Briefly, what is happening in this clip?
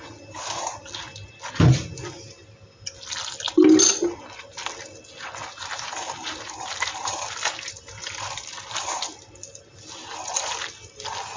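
A hand mixing shredded vegetables and gram flour with splashes of water in a glass bowl: irregular soft wet squelching and rustling as the pakora batter is kneaded.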